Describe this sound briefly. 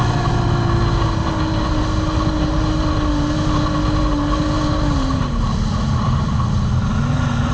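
Outboard drag boat engine running at low speed on the water.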